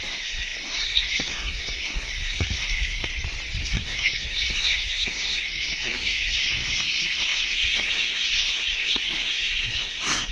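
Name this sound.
footsteps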